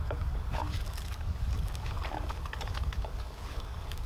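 Scattered light knocks and clicks as a duct-taped, foam-insulated PVC pipe is handled and lifted, over a steady low rumble.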